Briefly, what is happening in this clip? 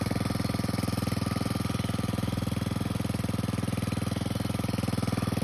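Small go-kart engine running steadily.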